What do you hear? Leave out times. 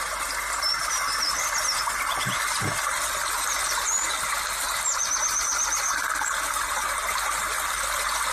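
Nature-sound background track: small birds chirping and trilling over a steady hiss like running water.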